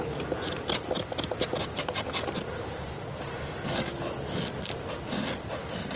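High-carbon steel knife blade shaving a wooden stick: a run of short, faint scrapes and clicks, with a few louder strokes near the end.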